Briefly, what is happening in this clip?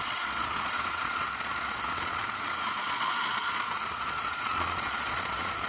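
Craftsman V20 10-inch cordless chainsaw running steadily under load, its chain biting slowly into a hard, dense hardwood stump, "like cutting through concrete".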